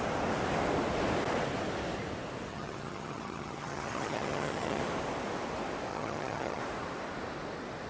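Ocean surf breaking and washing up a sandy beach, a steady rush of water that swells louder about half a second in and again around the middle.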